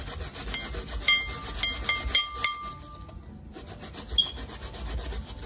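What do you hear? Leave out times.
Malanga root being grated on a stainless steel box grater into a glass bowl: a steady run of rasping strokes, broken by a few short pauses.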